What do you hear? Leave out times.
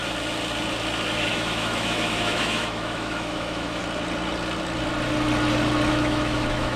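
Engine driving a Frick circular sawmill, running steadily with a constant hum.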